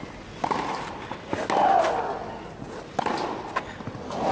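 Tennis rally on a grass court: sharp racket hits on the ball roughly once a second, one with a player's grunt. Crowd noise swells near the end.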